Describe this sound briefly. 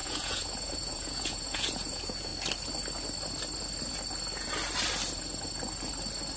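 Insects calling in steady, high-pitched unbroken tones.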